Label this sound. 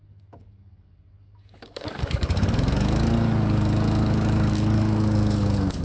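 lawn mower engine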